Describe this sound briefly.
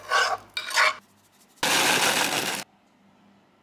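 A string of short kitchen sounds.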